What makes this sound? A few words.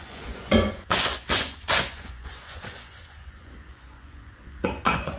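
exhaust pipe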